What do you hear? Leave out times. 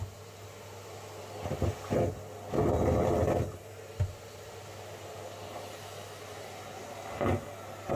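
Numatic James canister vacuum cleaner running steadily while its floor tool sucks up deflated rubber balloons. Irregular knocks and rattles.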